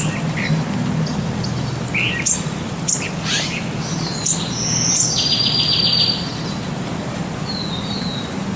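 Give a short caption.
Bird-chirp nature ambience: sharp high chirps and a short buzzy trill.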